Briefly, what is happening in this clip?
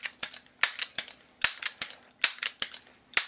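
Multi-pump pellet pistol being pumped up, one sharp clack with each of about five strokes, with lighter clicks between them.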